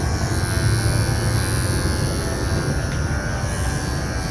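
Electric dog grooming clippers running with a steady buzz as the blade cuts through a short coat on a dog's neck.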